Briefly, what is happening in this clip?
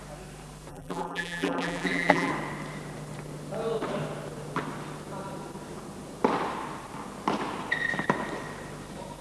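Padel rally.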